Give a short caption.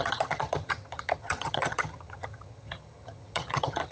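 Typing on a computer keyboard: three runs of rapid keystrokes with short pauses between them.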